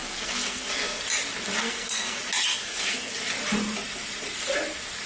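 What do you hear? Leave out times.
Chicken and vegetables sizzling in a metal frying pan while a utensil stirs them, with scattered scrapes and taps of the utensil against the pan.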